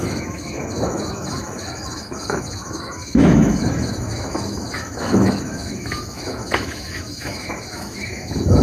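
Crickets chirping steadily at a high pitch. A single sudden loud bang comes about three and a half seconds in, with softer thuds later.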